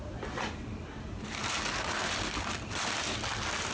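Tissue paper crinkling and rustling as it is lifted and unfolded by hand, in uneven bursts from about one and a half seconds in, after a light tap about half a second in.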